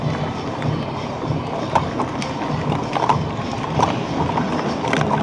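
Plastic sport-stacking cups clicking and clattering in quick, irregular taps as they are stacked up into pyramids and back down in a stacking run. Behind them is the steady hubbub of a busy hall.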